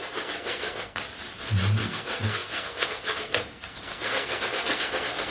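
Shaving brush face-lathering shaving soap, its bristles swishing against wet stubble in quick repeated strokes, several a second.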